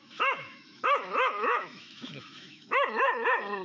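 Dog barking in short, high-pitched, rapid barks: a run of three or four about a second in and another run near the end.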